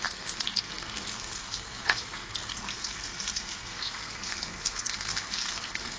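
Boondi-coated paneer pakoras deep-frying in hot oil in a pan: a faint, steady sizzle full of fine crackles. One brief sharper click comes a little under two seconds in.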